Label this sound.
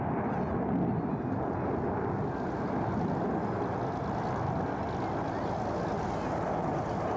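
jet engine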